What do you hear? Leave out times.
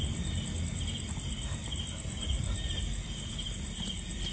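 Night insects, crickets, chirping.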